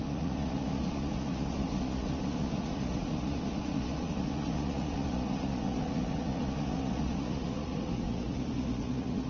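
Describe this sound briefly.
Motorboat engine running steadily under way, a constant drone with water and hull noise, heard from inside the covered cabin.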